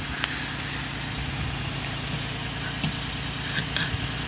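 Car engine idling steadily with a low hum, and a single sharp click near the end.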